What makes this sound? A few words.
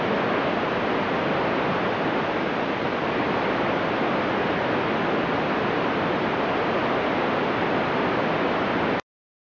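radio receiver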